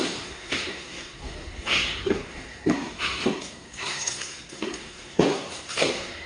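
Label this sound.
footsteps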